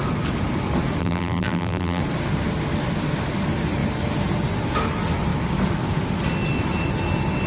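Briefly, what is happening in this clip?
Zhengrun RB420D semi-automatic rigid box maker running with a steady mechanical din, punctuated by four sharp clicks at irregular intervals.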